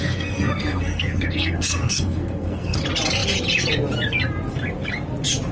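Budgerigars chattering and squawking, many short high calls overlapping, with louder sharp squawks about one and a half seconds in, a busy cluster a little past the middle, and another near the end.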